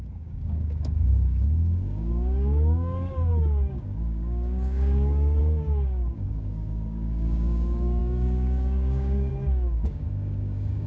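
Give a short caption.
Supercharged three-cylinder Matiz engine heard from inside the cabin, pulling up through the gears.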